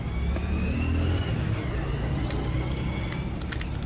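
A motor vehicle's engine rising in pitch and then falling away over a steady low rumble of traffic, with a few light clicks.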